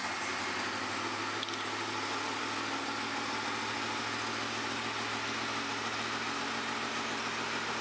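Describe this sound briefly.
2017 Yamaha FZ-10's 998 cc crossplane inline-four, fitted with an aftermarket exhaust, starting up: a faint steady whine.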